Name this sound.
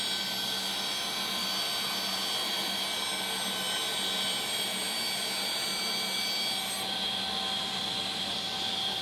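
table saw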